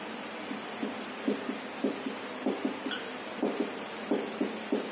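Whiteboard marker writing on a whiteboard: a string of light, irregular taps and short strokes, a few a second, with one sharper tick about three seconds in.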